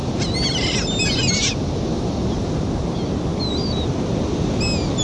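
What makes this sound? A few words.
gull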